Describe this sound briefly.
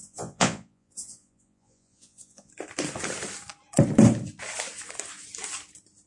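Rustling and handling noise close to the microphone.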